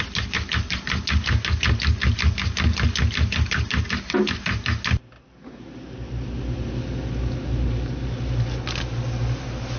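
A fork rapidly beating eggs in a bowl, about five quick taps a second. About halfway through it cuts off, and a steady low hum with a faint hiss follows as a pan of sliced porcini mushrooms cooks.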